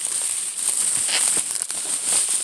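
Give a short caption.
Packaging wrap being crinkled and torn open by hand: a long, irregular run of crackling and rustling as an item is unwrapped.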